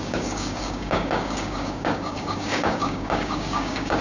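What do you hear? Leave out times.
A marker writing on a board.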